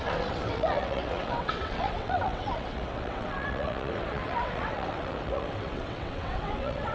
вулиця Незалежності, Костянтинівка, Донецька область, Украина - Детские игры и прохожие
Шум осенней улицы в провинциальном городе
Звук:
Zoom H2n